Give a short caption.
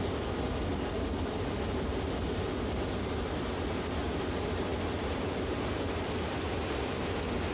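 Ocean surf breaking and washing up a sandy beach: a steady rush of noise with a low rumble underneath.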